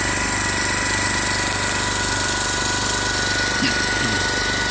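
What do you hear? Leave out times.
Engine of a hose-fed high-volume herbicide spray rig running at a steady speed, driving the pump that feeds the spray wand. A few short sharp clicks sound through it.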